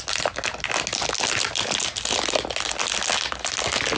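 A thin clear plastic bag crinkling and rustling as hands pull a speed cube out of it: a dense, uneven run of small crackles.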